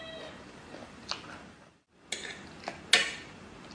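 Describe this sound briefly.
A metal fork rings against a glass.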